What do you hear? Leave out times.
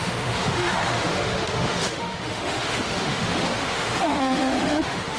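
Steady wash of sea surf and wind on the microphone.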